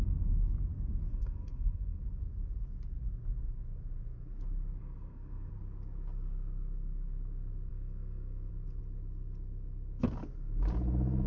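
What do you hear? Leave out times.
Inside a 2016 Honda Civic: engine and road rumble easing as the car slows, with the engine running steadily at low revs.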